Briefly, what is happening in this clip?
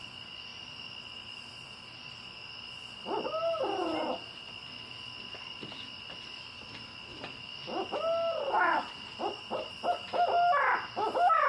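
Owl hooting in rising-and-falling notes.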